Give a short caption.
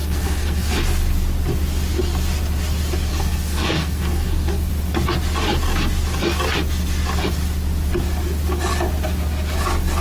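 A cloth rubbing in irregular strokes over the wooden veneer of a radio cabinet, wiping on a paste wax.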